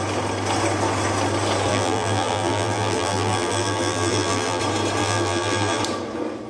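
Electric meat grinder's motor and auger running empty with a steady hum, then switched off about six seconds in and spinning down to a stop, with a single click near the end.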